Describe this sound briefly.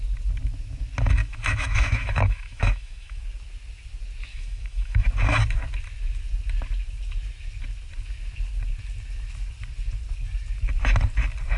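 Handling noise on a pole-held GoPro.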